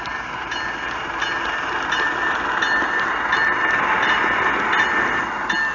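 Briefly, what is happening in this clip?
Sound-equipped HO scale model diesel locomotive sounding its horn.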